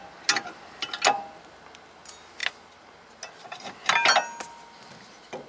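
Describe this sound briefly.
Metal parts of a 2017 Honda Civic's rear disc brake caliper clicking and clinking as it is worked back into place over the pads and bracket by hand. The clicks come in irregular bursts, some with a short metallic ring.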